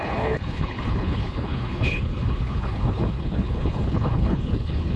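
Motorbike riding in road traffic: steady engine and wind rumble, with a short high beep about one and a half seconds in.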